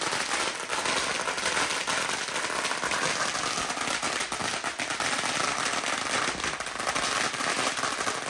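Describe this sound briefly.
A long string of firecrackers going off in a rapid, continuous crackle of small bangs.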